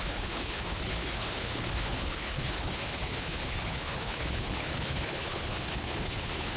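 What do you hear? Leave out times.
Steady rain.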